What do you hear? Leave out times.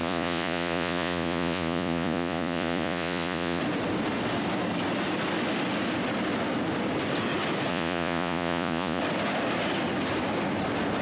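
Freight train of loaded container well cars rolling past close by: a steady loud rumble and clatter of steel wheels on rail.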